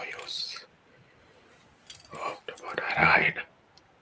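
A man speaking softly in a breathy whisper: one short phrase at the start, then a longer one a little past two seconds in.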